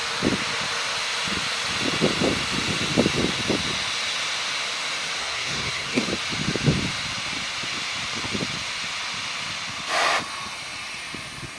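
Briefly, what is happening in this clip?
Compressed air hissing steadily out of a Case IH Patriot 50 series sprayer's air suspension through its quarter-turn dump valve as the suspension is let down.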